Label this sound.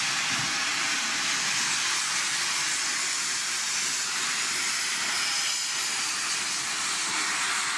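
steam locomotive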